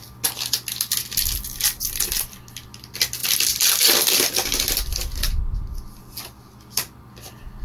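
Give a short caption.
A foil Magic: The Gathering booster pack wrapper being torn open and crinkled by hand.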